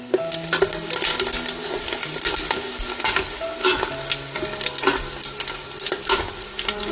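Dried sea mustard (miyeok) deep-frying in hot oil in a stainless steel pot, sizzling with a steady hiss and many irregular sharp crackles and pops. Wooden chopsticks stir and turn the seaweed in the oil.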